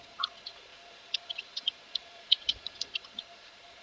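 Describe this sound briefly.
Computer keyboard keys clicking faintly as a password is typed.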